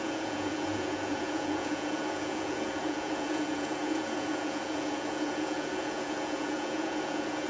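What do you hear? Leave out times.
Fiber laser machine running while it cuts pendant shapes out of thin brass sheet: a steady, even hum and hiss with a constant tone underneath.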